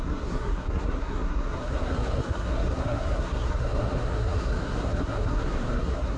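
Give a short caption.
Wind rushing over the microphone and mountain bike tyres rumbling on tarmac while riding along a road.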